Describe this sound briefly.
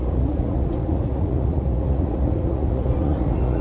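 Cabin noise of an MTR M-Train on the Disneyland Resort Line in motion: a steady low rumble of wheels and running gear.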